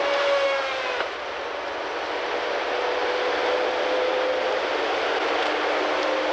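Timberjack 618 tracked feller buncher working: its engine and hydraulics run steadily under a high whine that drops in pitch about a second in, then slowly climbs back.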